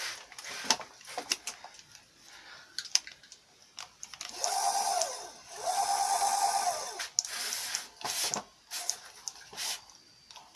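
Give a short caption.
Scattered clicks and knocks of small parts, wires and tools being handled while wiring up an electric scooter's deck. A few longer pitched sounds come through.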